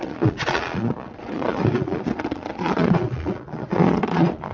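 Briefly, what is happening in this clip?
A hand squishes and stirs foamy slime mixed with plastic pearl beads in a glass bowl.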